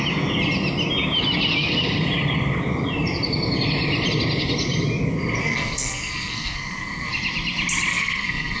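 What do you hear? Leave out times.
Chorus of water frogs calling: pulsed croaks that come and go in repeated bouts, over a steady background of more distant calling.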